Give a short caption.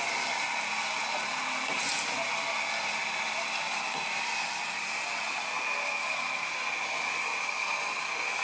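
A 2004 PALS automatic bottle labeller-bander running, with a steady mechanical hum and a high whine from its conveyor and label applicator.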